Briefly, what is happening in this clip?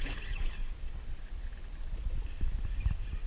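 Water lapping against a small aluminium boat's hull over a steady low rumble.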